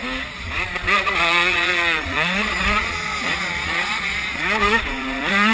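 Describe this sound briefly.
KTM 85 two-stroke motocross bike engine revving hard and dropping back again and again as the rider works the throttle and gears around the track, heard from a camera mounted on the bike. A low rumble of wind on the microphone runs under the engine.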